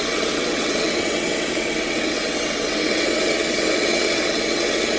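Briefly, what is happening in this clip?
Piranha 4005 handheld car vacuum cleaner, powered from the car's lighter socket, running steadily while it vacuums a fabric car seat: a constant small-motor whine over an even rush of air.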